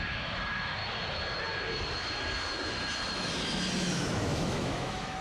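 Jet airliner coming in to land, passing low directly overhead with its landing gear down: a loud, steady engine roar with a high turbine whine, swelling slightly as it goes over about four seconds in.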